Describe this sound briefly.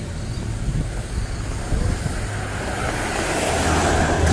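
Street traffic: a steady low engine hum.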